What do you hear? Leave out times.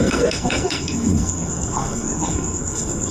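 A cricket chirping in a steady, high, rapidly pulsing trill.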